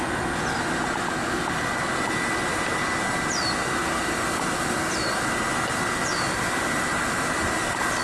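Steady outdoor background hum and hiss with a faint steady high tone, and a small bird giving four short chirps that fall in pitch, a second or two apart. A few light clicks.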